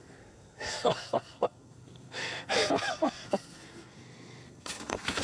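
A man's strained grunts and throat noises, not words, as he pulls against a big blue catfish on rod and reel. Near the end a rush of splashing water begins as the fish reaches the surface.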